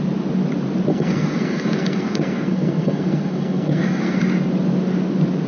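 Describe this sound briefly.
Spinning reel being cranked to retrieve a lure, with a few faint clicks.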